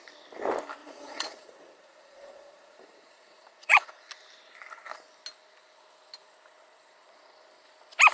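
Diatomaceous earth filter powder poured from a glass measuring cup into a pool skimmer, with two short sharp sounds about four seconds apart over a faint steady hum.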